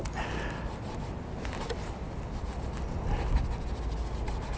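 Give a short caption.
Bristle brush dabbing and scraping oil paint onto a painting panel, faint scratchy strokes over a low steady rumble.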